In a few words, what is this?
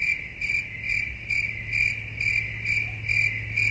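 cricket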